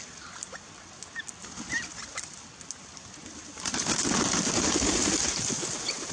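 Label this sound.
galah flock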